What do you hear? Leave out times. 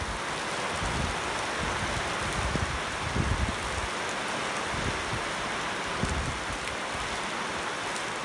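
Heavy rain pouring steadily onto leafy shrubs and into standing water on a flooded paved yard. Brief low rumbles rise under it now and then.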